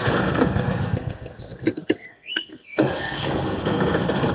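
Ride-on lawn mower engine being cranked by its starter in two bursts of about two seconds each, with a short break between them.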